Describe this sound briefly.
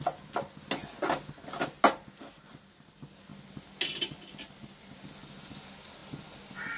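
A metal spoon stirring onion and tomato in a metal kadai, with many sharp clinks and scrapes of the spoon against the pan over a faint sizzle of frying.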